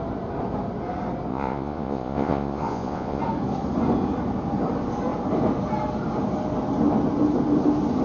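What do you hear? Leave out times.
Inside the carriage of a Minobu Line local electric train under way: a steady rumble of wheels on rail, with scattered clicks from the track and a faint steady whine.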